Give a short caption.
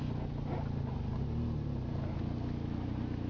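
Steady low hum of vehicle engines running at low speed as cars drive on and queue to board a car ferry, with a few faint brief noises over it.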